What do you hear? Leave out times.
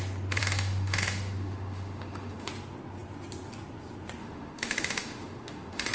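Paper roller of a 1940s Barrett adding machine turned by hand to feed in paper, its ratchet clicking in short bursts.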